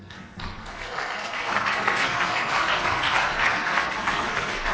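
Audience applauding, the clapping swelling about half a second in and thinning out toward the end.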